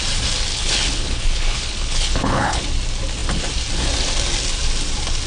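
Meatballs and onions sizzling in a frying pan, a steady hiss.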